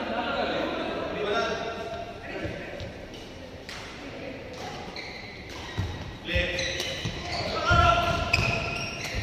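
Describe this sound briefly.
Badminton play in a large indoor hall, echoing: sharp hits and thuds of rackets on the shuttlecock and players' feet on the court.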